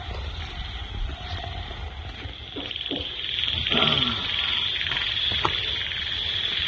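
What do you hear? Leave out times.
A chorus of frogs calling.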